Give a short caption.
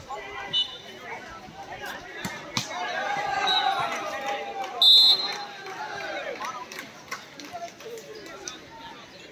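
Players and spectators shouting and calling during a volleyball rally, with sharp smacks of the ball being hit. Short high whistle blasts sound several times.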